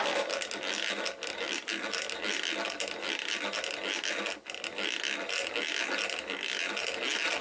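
Hand-cranked eggbeater drill turning steadily, its gears whirring and clicking as the bit bores out a rivet holding a dryer drum glide, with a brief pause about four seconds in.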